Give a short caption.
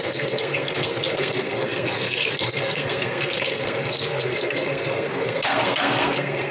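Cashews and whole spices frying in hot ghee in a steel kadai.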